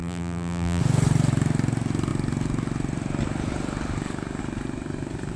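Engine of a motor vehicle passing close by on the road, swelling to its loudest about a second in, then settling into a steady low drone.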